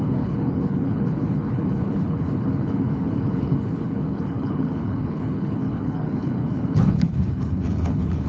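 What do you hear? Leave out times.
Jet airliner cabin noise heard over the wing on final approach: a steady low rumble with a faint steady tone.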